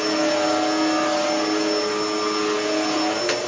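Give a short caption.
Hoover Purepower PU2120 upright vacuum cleaner running on carpet, its 2100-watt motor and brush roll very loud: a steady hum with a thin high whistle over it. The pitch shifts slightly a couple of times as the load on the machine changes.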